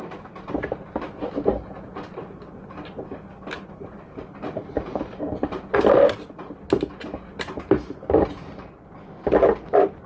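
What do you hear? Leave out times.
Scattered clicks and knocks of a screwdriver and small screws being worked into the plastic housing of a DJI Phantom 3 Standard remote controller, with a few brief scraping noises in between.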